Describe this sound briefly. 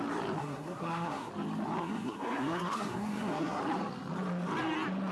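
A fight between several lions: continuous, loud roaring from the brawling cats, with no let-up.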